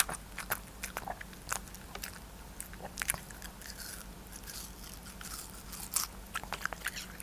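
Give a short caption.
Shih Tzu biting and chewing a slice of watermelon held out by hand: many short, sharp bites and chewing clicks at an uneven pace.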